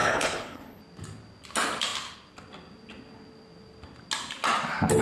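Handling noise from a small circuit board and its attached wires being moved in the hand: a few short scraping clicks and rustles, about four separate bursts.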